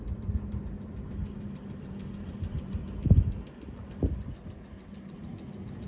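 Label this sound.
engine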